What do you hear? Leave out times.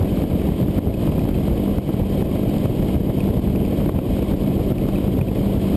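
Yamaha F150 four-stroke outboard running steadily at speed, pushing a Skeeter WX2000T tiller boat on plane. Its constant engine tone sits under a dense, loud rush of wind and water.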